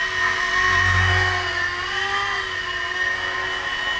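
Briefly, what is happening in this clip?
Small electric RC helicopter (Blade) hovering: a steady high motor-and-rotor whine whose pitch wavers slightly up and down as the throttle is worked, with a few brief low rumbles.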